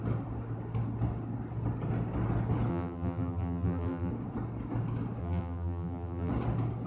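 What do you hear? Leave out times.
Inside a car cruising at motorway speed: a steady low engine hum over constant tyre and wind noise.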